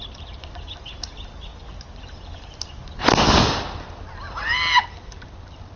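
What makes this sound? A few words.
explosion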